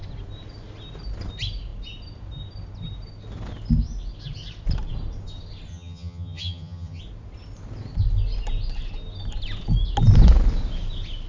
Sound effects > Animals
Subject : RAW ms recording next to a bird feeder. Date YMD : 2025 04 18 around 10 o clock. Location : Gergueil France. Hardware : Zoom H2n MS raw Weather : Processing : Trimmed and Normalized in Audacity. (To be processed into regular stereo) Notes : Facing west.